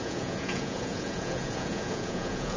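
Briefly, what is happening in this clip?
Pork belly sizzling on a tabletop grill, a steady hiss throughout.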